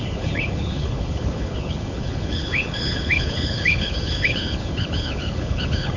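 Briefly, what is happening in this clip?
Birds calling outdoors: short chirps scattered throughout.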